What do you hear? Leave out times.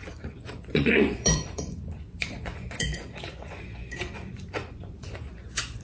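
Close-up eating sounds: chewing fried fish, with a fork clinking and scraping on a plate.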